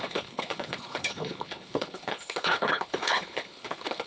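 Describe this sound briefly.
A heavy cleaver cutting through an Asian pear on a wooden board, with several sharp knocks as the blade meets the wood, over continuous light crackling.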